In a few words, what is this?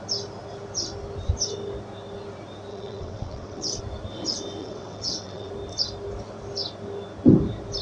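bird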